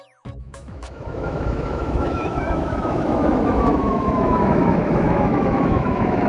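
Twin-engine widebody jet airliner flying low overhead. The engine noise swells over the first few seconds and stays loud, with a high whine that falls slowly in pitch as the jet passes.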